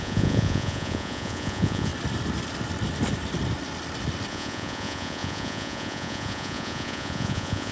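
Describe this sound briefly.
Small snow-sweeping vehicle with a rotary brush running, its engine a steady low hum.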